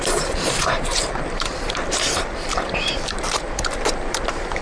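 Two people eating cooked fish with their fingers: lip-smacking, chewing and sucking on fingers, heard as irregular wet clicks several times a second.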